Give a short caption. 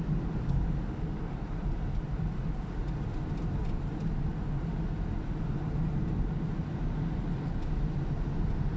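Car road noise heard from inside the cabin while driving: a steady low rumble of tyres and engine.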